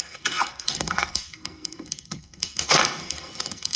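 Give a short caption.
Matches being struck and handled at their box while the paper and twigs in an open wood stove catch and give light, scattered crackles.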